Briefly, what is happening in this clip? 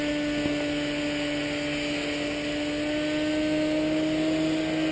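Distant paramotor (powered paraglider) engine droning steadily overhead.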